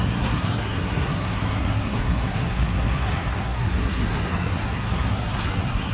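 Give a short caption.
Steady low outdoor rumble, with a couple of faint clicks.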